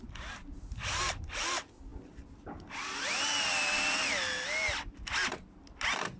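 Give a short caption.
Cordless drill running in a series of short trigger bursts against a wooden fence picket.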